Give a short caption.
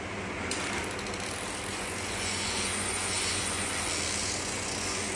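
Robot winch whirring as two BAG motors, through a gearbox, wind a rope onto a Velcro-covered shaft, with a fast ratchet ticking.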